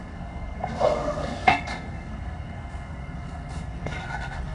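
Steel spoon scraping a frying pan as fried mixed vegetables are pushed and tipped out of it into a pot of macaroni, with one sharp metal clink a little under two seconds in and lighter scraping near the end.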